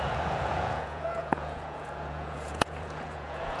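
Steady stadium crowd noise, with a single sharp crack of a cricket bat striking the ball a little under three seconds in, and a fainter click earlier.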